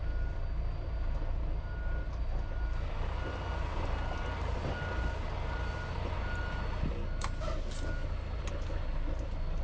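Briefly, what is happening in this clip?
Semi truck's reverse backup alarm beeping at a regular pace over the low rumble of its diesel engine, as the truck backs into a tight parking spot.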